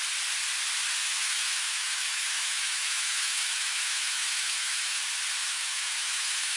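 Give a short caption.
Steady rushing of a waterfall-fed river, heard as an even hiss with no low rumble.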